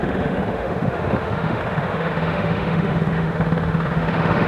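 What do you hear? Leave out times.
Military helicopter flying overhead.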